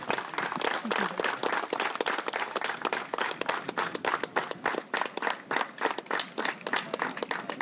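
A small crowd applauding, with individual hand claps standing out distinctly.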